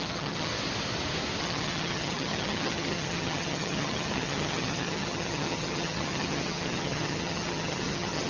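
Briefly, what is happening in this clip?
A creek rushing over rocks at a small waterfall.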